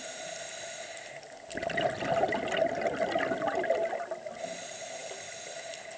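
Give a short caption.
Scuba diver breathing through a regulator underwater.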